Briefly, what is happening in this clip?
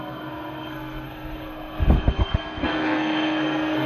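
Compressed air rushing steadily through a homemade smoke tester and its air hose, pushing smoke into a UTV's snorkel and air box for a leak test, over a constant hum.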